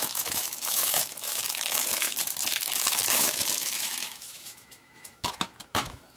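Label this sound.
plastic wrapping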